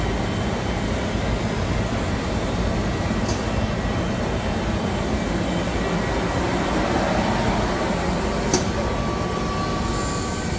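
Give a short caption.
Steady mechanical hum and whir from a powered-up Mazak Multiplex 6200Y CNC lathe and its auxiliary units, with a few light clicks.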